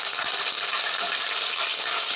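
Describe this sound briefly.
Green chillies and curry leaves sizzling in hot sesame oil in a stainless steel pressure cooker, stirred with a wooden spatula that scrapes and taps the pan. The sizzle dies down gradually.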